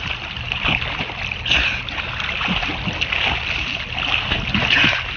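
Pond water sloshing and lapping close to the microphone held at the water's surface, with splashing as someone wades through shallow water.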